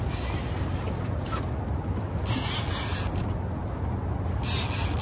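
Wind on the microphone aboard a boat on the water: a steady low rumble with two or three short bursts of hiss.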